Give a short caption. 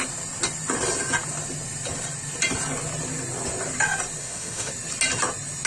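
A metal spoon clinks and scrapes against the cookware as meat curry is stirred.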